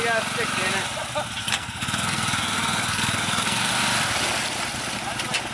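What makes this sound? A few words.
ATV engine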